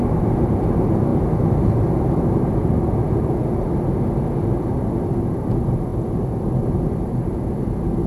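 Steady road and tyre noise with engine hum from a moving car, heard inside the cabin, gradually getting a little quieter.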